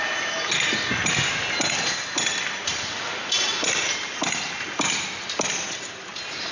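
Irregular sharp metallic taps and clinks of a tool striking hard material, about nine in all, each with a short high ring.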